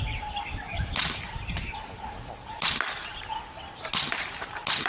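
Green-gas blowback airsoft pistol (Armorer Works VX7) firing four shots a second or so apart. The last three are each a quick double crack. Wind buffets the microphone underneath.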